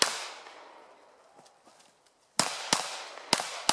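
Pistol shots with a long echo trailing after each: one shot a quarter second in, then after a pause of about two seconds four more in quick succession.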